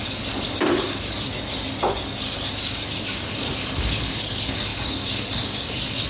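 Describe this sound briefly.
A few scattered knocks and thumps as a computer monitor is handled and set up on a desk.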